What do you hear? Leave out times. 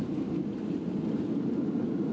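Airliner cabin noise from a window seat over the wing during landing: a steady low rumble.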